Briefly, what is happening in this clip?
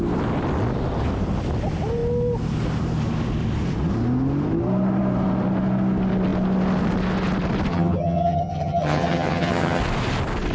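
Jet ski engine running at speed. Its pitch drops off and climbs back up several times as the throttle is eased and opened again, with wind buffeting the microphone.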